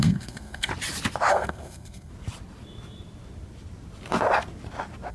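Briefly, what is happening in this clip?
Pages of a glossy booklet being turned and handled: rustling and paper flicks, with a short low rumble among them.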